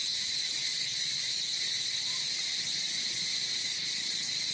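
Steady chorus of insects, a continuous high-pitched buzz that does not change.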